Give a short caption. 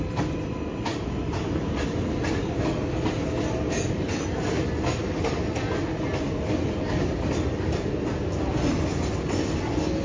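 A Kawasaki R188 subway car running between stations, with a steady rumble and wheels clicking over rail joints.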